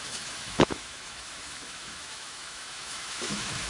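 Salmon heads sautéing in a pot with onion, garlic and ginger: a steady sizzling hiss, with one sharp knock a little under a second in.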